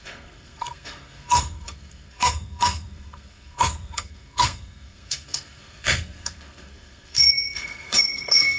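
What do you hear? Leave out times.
Hand hammer striking a drift punch through a red-hot tong blank over the anvil's pritchel hole, opening the rivet hole: many sharp, ringing metal strikes at an uneven pace, sometimes several in quick succession.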